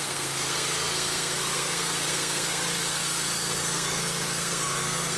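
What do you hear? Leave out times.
Wood-Mizer LT15 Go portable bandsaw mill running steadily at high throttle, its band blade sawing a hemlock log into siding boards.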